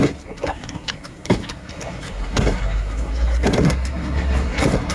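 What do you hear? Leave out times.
A steel bricklaying trowel knocking and scraping on red clay bricks as they are set in mortar.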